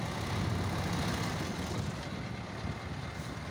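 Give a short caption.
Heavy diesel engine of construction machinery running steadily under load, with a few sharp knocks.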